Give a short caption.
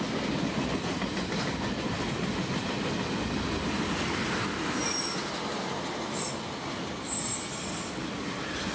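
Long freight train of autorack and hopper cars rolling past: a steady rumble of steel wheels on rail, with clicks at the rail joints and a few brief high wheel squeals.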